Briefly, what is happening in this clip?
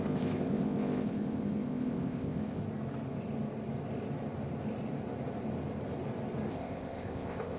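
Nova Bus LFS articulated city bus heard from inside the cabin as it drives.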